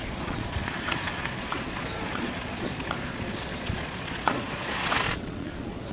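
Mixed vegetables sizzling in hot ghee in a kadai as handfuls of spinach and radish greens are dropped in, with light clicks and rustles. The sizzle swells briefly, then cuts off abruptly about five seconds in, leaving quiet outdoor ambience.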